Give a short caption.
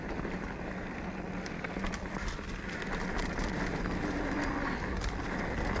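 Mountain bike rolling over rocky singletrack: steady tyre noise on dirt and rock, with scattered clicks and rattles from the bike.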